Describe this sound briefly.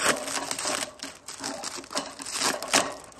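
Clear protective plastic film being peeled and torn off metal roofing ridge cap and crumpled in a gloved hand.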